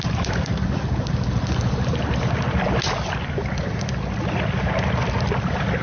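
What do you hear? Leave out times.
Wind rumbling on the microphone over a small fire of dry grass and sticks, with a few sharp crackles.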